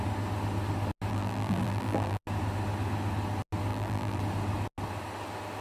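Steady low hum over an even hiss, cut by five brief total dropouts about every second and a quarter.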